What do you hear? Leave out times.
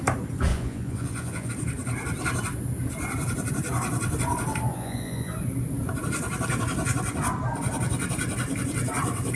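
Colored pencil scratching back and forth on paper, shading in stripes.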